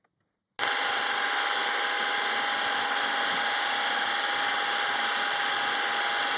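Milling machine face mill cutting a metal block: a steady, even cutting sound with a constant whine, starting about half a second in after a moment of silence and a single click.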